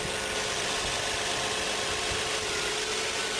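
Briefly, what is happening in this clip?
Nissan VQ35DE 3.5-litre V6 of a 2003 Maxima idling steadily, heard from over the open engine bay.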